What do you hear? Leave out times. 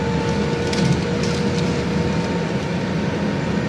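Interior of a Scania Citywide 12 LF CNG city bus under way: a steady low hum from its CNG engine, and a drivetrain whine that rises slowly in pitch as the bus gathers speed.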